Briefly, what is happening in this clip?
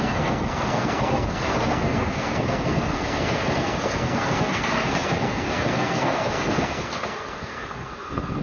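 WDP-4D diesel locomotive sounding its horn on approach.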